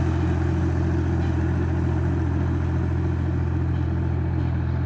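Diesel tractor engine running steadily as it pulls a disc harrow, a constant low hum that eases off slightly as the tractor draws away.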